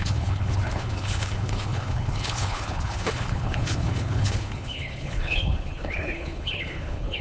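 Footsteps and rustling as people walk outdoors, over a low steady rumble. From about four and a half seconds in, a bird chirps repeatedly in short notes.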